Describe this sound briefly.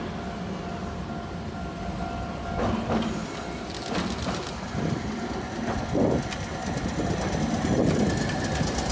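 Hankai Tramway Mo 161, a 1928-built streetcar, running along street track and growing louder as it comes close. Its wheels give a few loud clanks on the rail joints.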